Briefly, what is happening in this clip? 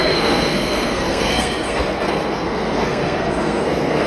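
New York City subway train pulling into an underground station and slowing along the platform: a steady, loud rumble of steel wheels on the rails.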